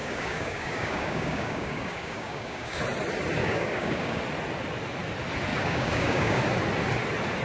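Sea waves washing onto a pebble beach, a steady wash of noise that swells a little about three seconds in and again near the end, with wind on the microphone.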